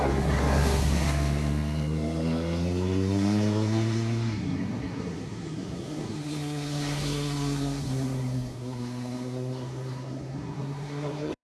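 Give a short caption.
Motorcycles riding through a hairpin bend. Several engine notes slide down and back up as the bikes slow for the curve and accelerate out.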